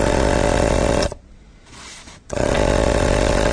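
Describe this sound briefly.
Portable 12-volt car air compressor running steadily, pressurising the injector-flushing bottle and fuel line to check that the rig holds pressure.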